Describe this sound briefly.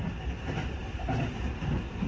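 Electric commuter train running at speed, heard from inside the carriage: a steady rumble of wheels on rail with irregular clicks and knocks from the track.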